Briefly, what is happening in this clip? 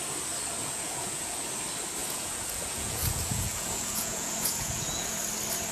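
Outdoor summer ambience: insects buzzing steadily at a high pitch.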